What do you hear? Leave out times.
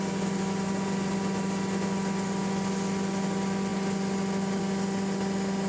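A 1974 Wayne wood chipper running steadily at constant speed with nothing being fed in, a loud, even engine hum with no load changes.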